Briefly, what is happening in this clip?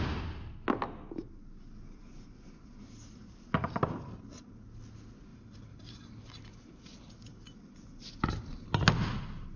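A hammer striking a wooden block to drive a new mechanical shaft seal into a screw compressor's seal cover. About a dozen separate knocks come at irregular intervals, some in quick pairs, with pauses between them.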